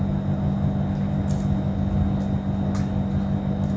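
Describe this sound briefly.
Cats eating dry kibble from stainless steel bowls: small, irregular crunches and clicks, over a steady low hum.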